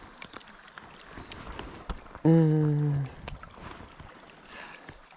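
Low, steady river and wading noise with scattered faint clicks. About two and a half seconds in, a man makes a short, loud wordless vocal sound held on one pitch for under a second.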